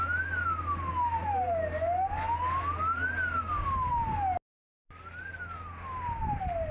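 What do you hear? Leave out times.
Emergency vehicle siren wailing.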